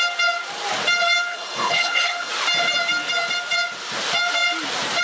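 A supporters' horn in the stands, blown in several blasts of about a second each. Each blast is one steady note. Shouts and crowd noise run underneath.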